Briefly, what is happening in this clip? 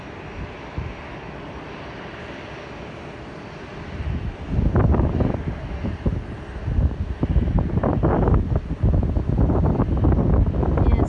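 Distant jet airliner engine noise as an aircraft comes in to land, a steady hum.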